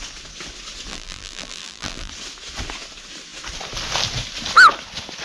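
Scattered light patter of steps on rough ground, and about five seconds in one short, sharp, high-pitched call, the loudest sound here.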